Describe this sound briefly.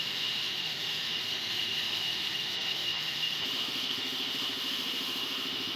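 Engine-driven band sawmill running steadily, with a constant high whine over the motor's drone.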